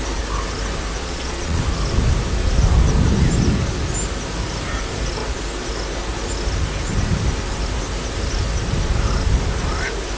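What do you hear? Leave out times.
Outdoor bushveld ambience.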